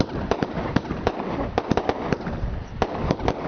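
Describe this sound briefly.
'Stinking Rich' multi-shot aerial fireworks item firing: a dense, continuous string of sharp bangs and crackles from shots launching and bursting overhead.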